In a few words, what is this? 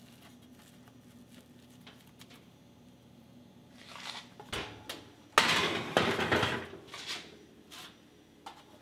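baking pan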